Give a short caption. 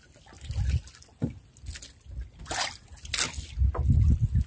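Water splashing and dripping in irregular bursts, with a few sharp knocks, as a wet hand line is hauled in over the side of a small wooden outrigger boat.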